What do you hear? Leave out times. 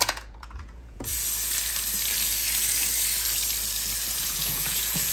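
Scattered clicks and taps of eggs being cracked and their shells handled over a plastic jug and a small bowl.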